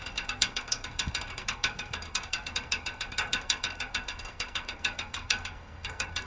Piatkowo district, Marysienki alotments - rain drum roll
rain drops going down and hitting the bottom of the drainpipe after heavy storm. owner of the place rummaging in the garage.
województwo wielkopolskie, Polska, European Union, 10 May